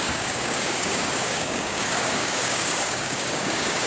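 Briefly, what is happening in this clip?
Sea surf breaking and washing over a rocky shoreline in a choppy sea.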